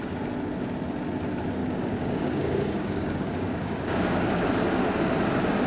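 Car driving, heard from inside the cabin: a steady engine and road rumble that gets a little louder about three and a half seconds in.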